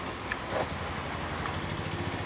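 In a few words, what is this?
engine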